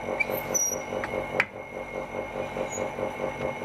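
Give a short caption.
Small vacuum pump of a screen-laminating alignment machine switched on and running steadily with a fast even pulsing and a steady whine, holding the part by suction.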